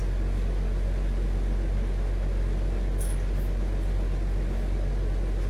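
Steady low hum and room noise, with a few faint brief rustles as a cotton kurti on a hanger is picked up and handled.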